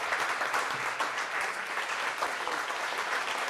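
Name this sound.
applause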